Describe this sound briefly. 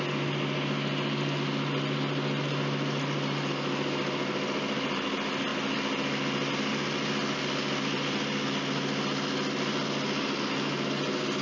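A trolley car's engine running as the car approaches slowly along the track: a steady hum that grows gradually louder.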